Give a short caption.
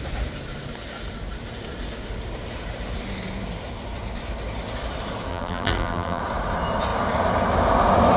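Freight cars of a Norfolk Southern manifest train rolling slowly past.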